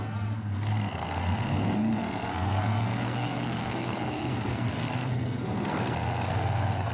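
Demolition derby pickup trucks' engines running loud through open exhaust stacks, with one engine revving up about one and a half seconds in.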